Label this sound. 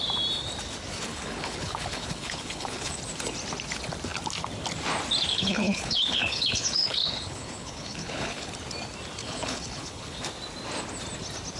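sheep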